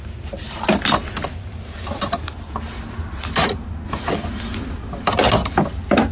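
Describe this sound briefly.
Metal hand tools, wrenches and air tools, clinking and knocking against each other as a hand rummages through a toolbox drawer. The clinks come in irregular clusters.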